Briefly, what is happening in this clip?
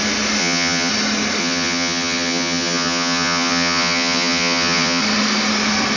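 Xiaomi Mi Robot Vacuum (first generation) running as it cleans a hard wooden floor: a steady whirring of its suction fan and brushes, with a constant low hum underneath.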